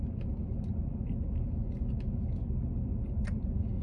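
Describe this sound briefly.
Chewing and mouth smacks while eating spoonfuls of soft-serve ice cream with cake pieces, with many short clicks scattered throughout, over a steady low hum in a car cabin.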